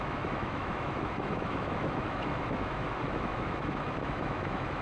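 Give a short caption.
Steady cabin noise of a moving 1998 Toyota 4Runner: road and engine noise blended with the A/C blower running on high, an even rush with no sudden events.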